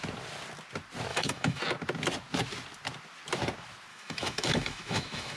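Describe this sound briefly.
Hard plastic centre-console trim being worked loose with a plastic pry tool: irregular sharp clicks, knocks and creaks as the panel's retaining clips are levered and shifted.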